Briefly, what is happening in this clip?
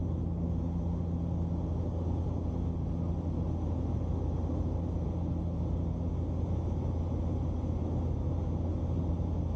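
Cabin noise beside the six-bladed propeller of a Bombardier Dash 8 Q400 turboprop during descent: a loud, steady low drone with a deep hum.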